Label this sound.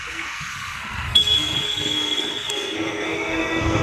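traffic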